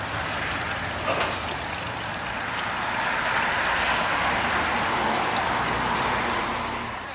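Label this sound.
ambient noise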